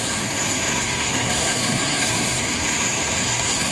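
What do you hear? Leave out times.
Hardinge DV-59 lathe running steadily while a twist drill bores into a spinning grade 5 titanium bar under flood coolant.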